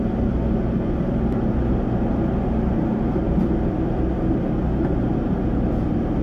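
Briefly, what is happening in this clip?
Steady low machine hum in the background, with a few faint light clicks as screws of a car's plastic underbody cover are worked with a screwdriver.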